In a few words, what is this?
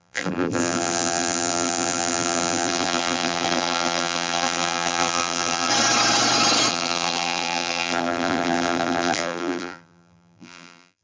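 band saw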